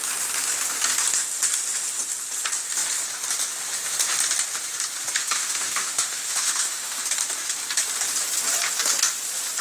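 Hail mixed with heavy rain pelting a road and bare ground: a steady hiss of falling rain, peppered with many sharp ticks of hailstones striking.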